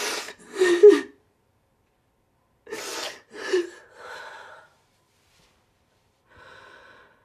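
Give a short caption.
A young woman sobbing: loud, ragged gasps for breath broken by short cries, coming in several bouts with silent pauses between them.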